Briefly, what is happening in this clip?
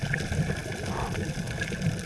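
Scuba diver's exhaled bubbles from the regulator, heard underwater.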